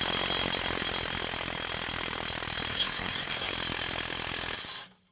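Cordless impact driver spinning a nylock nut up a long carriage bolt with a deep-well socket. It runs steadily for about five seconds and stops just before the end.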